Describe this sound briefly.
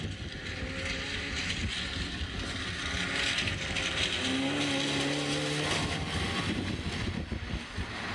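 A small hatchback rally car's engine revving hard and falling back again and again as it is driven around a wet tarmac course, over the hiss of spray from its tyres.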